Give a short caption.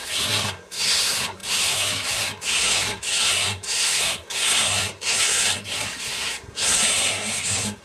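A hand tool worked back and forth across a wooden branch in quick, even strokes.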